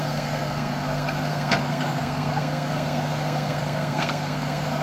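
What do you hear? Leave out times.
JCB backhoe loader's diesel engine running steadily while the backhoe digs.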